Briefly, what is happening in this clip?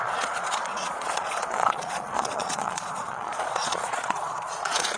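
Footsteps of a walking person, a run of irregular scuffs and clicks, heard close from a chest-worn body camera that knocks and rubs as the wearer moves.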